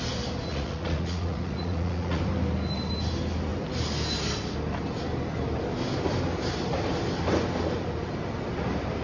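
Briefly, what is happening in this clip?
JCB 419 wheel loader running and working, pushing a heap of chopped grass silage up the clamp with a steady mechanical rumble.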